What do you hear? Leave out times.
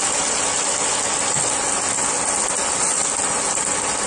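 Batter-coated nendran banana slices frying in hot oil in a nonstick pan: a steady crackling sizzle.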